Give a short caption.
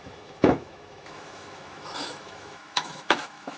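Small metal parts and hand tools being picked up and set down on a workbench: a string of separate knocks and clinks.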